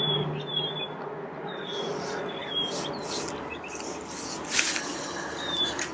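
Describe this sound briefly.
Birds chirping over a steady low drone that slowly falls in pitch, with a few brief sharp noises.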